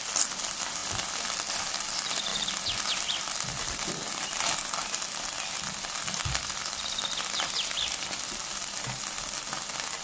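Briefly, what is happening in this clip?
Food sizzling in hot oil in a pan, a steady hiss broken by scattered sharp clicks and knocks, as of a utensil touching the pan.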